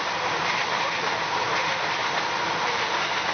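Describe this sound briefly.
KRL electric commuter train passing close by over a level crossing, a steady loud rush of wheel-on-rail noise.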